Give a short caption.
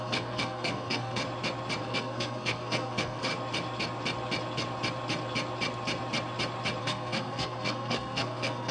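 Metal lathe taking an interrupted cut on a spinning rectangular metal bar with a worn carbide cutter.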